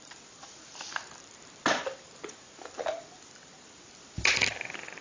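Small hard-plastic container being handled, with several light clicks and a sharp click about two seconds in. Near the end comes the loudest sound, a sharp clack followed by a brief ringing tone that fades.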